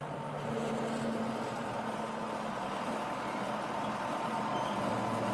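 Wheel loader's diesel engine running as it drives with a loaded bucket of gravel, getting a little louder about half a second in.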